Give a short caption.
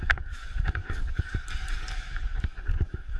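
Indoor airsoft game: scattered sharp cracks and knocks, airsoft guns firing and BBs hitting plywood walls, irregular and in clusters, over a steady hum.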